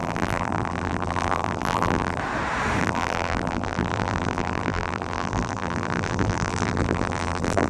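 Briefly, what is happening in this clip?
Street ambience: steady traffic noise mixed with wind buffeting the microphone.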